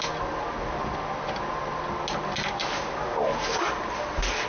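Scattered light clicks and small metal taps as tools and typewriter parts are handled on a workbench, with a dull thud near the end.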